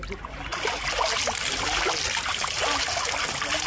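Water trickling and splashing in shallow pond water as a cast net's rope is hauled in by hand, with small splashes and drips. The water sound starts a moment in.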